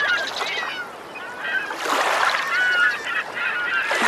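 A flock of birds calling over and over in short, wavering cries, with a rush of noise that swells and fades about every two seconds.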